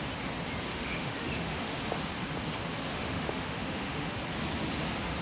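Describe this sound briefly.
Steady rushing of the Brandenberger Ache, a fast alpine river: an even, unbroken wash of flowing water.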